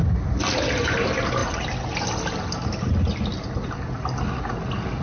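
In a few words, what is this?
pouring water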